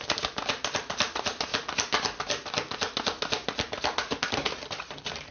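Tarot deck being shuffled in the hands: a fast, continuous run of card-edge clicks and flicks, thinning out near the end.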